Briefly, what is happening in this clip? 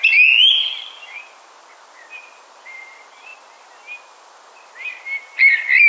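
Common blackbird singing.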